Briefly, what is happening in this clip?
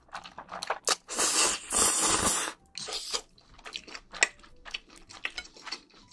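Close-miked slurping and chewing of jjajangmyeon, wheat noodles in thick black bean sauce: a steady run of wet smacks and clicks.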